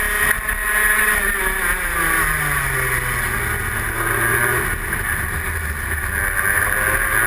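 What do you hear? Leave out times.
Onboard sound of a Rotax Max 125 cc two-stroke kart engine at racing speed. The revs rise and fall through a run of corners.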